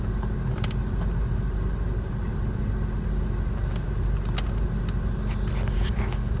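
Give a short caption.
Steady road and engine rumble inside a moving car's cabin, with a few faint clicks.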